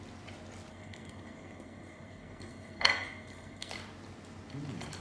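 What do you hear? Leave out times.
Eating and handling cooked shellfish at a table: light clicks and taps of crab and prawn shells against plates and utensils.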